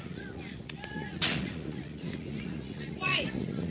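A single sharp crack of a pitched baseball striking, about one and a half seconds in, amid high calls from young players.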